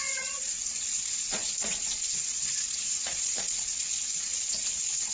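Sliced onion and garlic sizzling in hot oil in a nonstick frying pan, a steady hiss, with a few scrapes and taps of a spatula stirring them.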